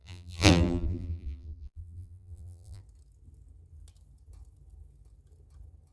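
A door is shut with a loud bang about half a second in, the clatter ringing on for about a second. After that comes a steady low rumble with faint crackling from the fire burning in a sheet-metal wood stove.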